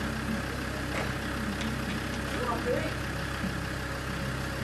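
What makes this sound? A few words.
car engine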